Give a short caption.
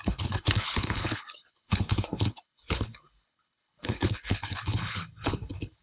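Typing on a computer keyboard: runs of quick keystroke clicks.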